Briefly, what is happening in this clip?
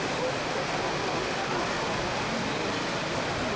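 Steady hubbub of a crowded exhibition hall: many voices at a distance blending into an even wash of noise, with no single voice standing out.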